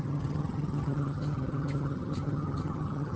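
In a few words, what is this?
motorcycle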